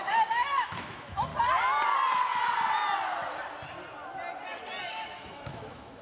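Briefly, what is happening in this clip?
Girls' voices shouting and calling over one another during volleyball rallies in a large sports hall.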